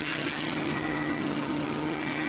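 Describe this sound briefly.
Prinoth M450s-1600 skid steer forestry mulcher running steadily.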